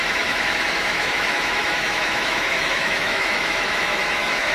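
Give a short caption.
Band sawmill running steadily, not yet under load: a constant mechanical hum with a steady high whine.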